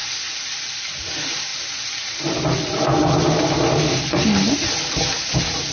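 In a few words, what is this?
frying onion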